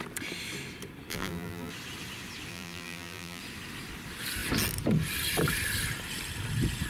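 Fishing reel being cranked to retrieve line, a steady mechanical whirr that gets louder about halfway through, with a couple of sharp clicks near the start.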